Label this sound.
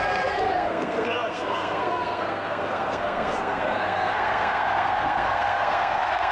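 crowd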